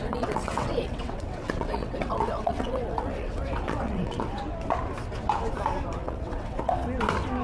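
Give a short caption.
Pickleball rally: sharp, irregular pops of paddles striking a plastic pickleball over background crowd chatter.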